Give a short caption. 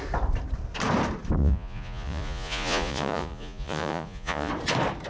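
Sheets of tin cover being shifted in a snake-cover stack.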